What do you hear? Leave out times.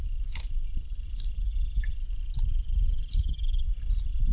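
Bearded dragon crunching a small lizard held in its jaws: irregular sharp crunches and clicks over a steady low rumble, with an insect chirping on and off in the background.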